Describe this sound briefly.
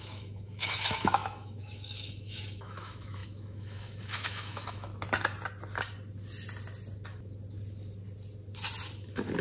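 Small plastic containers of glitter and sequins handled and tipped out over slime in a glass dish: scattered clicks, taps and rattles as lids snap and the glitter falls, over a low steady hum.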